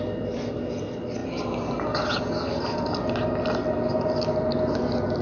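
Pug puppy chewing and nibbling a piece of sweet potato held in a hand: a run of small wet smacks and clicks of its mouth, irregular throughout.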